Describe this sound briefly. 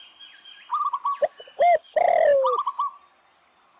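Mixed dove calls of spotted dove, red collared dove and zebra dove.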